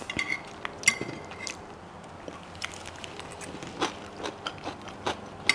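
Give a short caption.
A person chewing and eating food close to the microphone, with scattered short clicks and scrapes of a fork against a plate.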